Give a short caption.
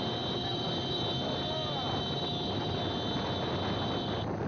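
A motorcycle horn sounding almost without let-up over running motorcycle engines and road noise.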